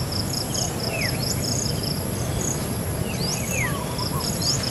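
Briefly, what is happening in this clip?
Insects chirping outdoors.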